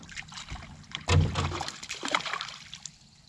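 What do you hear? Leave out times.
A hooked spotted bass splashing and thrashing at the surface beside the boat during the fight, in several separate splashes.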